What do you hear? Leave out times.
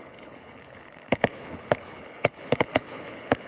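Aerial fireworks finale: a rapid, irregular barrage of shell bangs over a continuous crackle.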